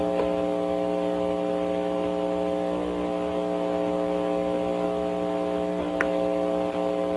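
Steady electrical mains hum on a recorded telephone line, with a faint click about six seconds in.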